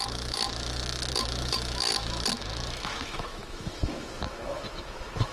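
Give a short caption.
Small DC motor running smoothly as the load discharging a home-made lead-acid cell: a steady low hum.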